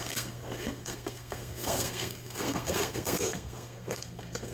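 Scissors cutting open a cardboard shipping box: irregular snips and clicks, the sharpest about three and a half seconds in.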